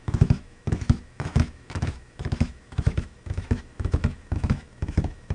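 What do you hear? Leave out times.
Fingertips and nails tapping quickly on the lid of an Adidas cardboard shoebox, a fast run of dull knocks.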